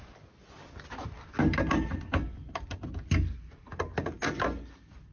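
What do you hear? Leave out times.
Irregular clicks, knocks and rattles of a folding hex-key set working the reset lock of a Siemens manual fire alarm pull station, the station's plastic handle and cover clacking as it resists being reset.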